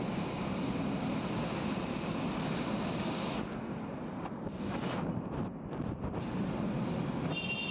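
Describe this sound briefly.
Container freight train's wagons rolling past close by: a loud, steady rumble and clatter of wheels on rail.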